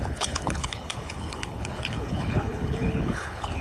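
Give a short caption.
Skateboard on concrete: a steady low rolling rumble.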